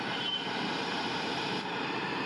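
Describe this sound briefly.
Steady, even roar of the tea stall's stove burner heating a large pan of boiling milk tea.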